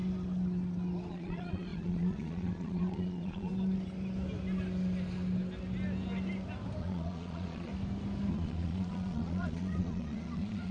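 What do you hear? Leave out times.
Jet-ski engine running hard to drive a flyboard's water jet.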